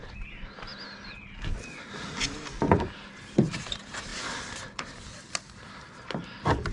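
Tie-down straps and cam buckles being handled and pulled over a plastic kayak hull on a car roof: scattered knocks and rustling, with the loudest knocks about two and a half seconds in and near the end.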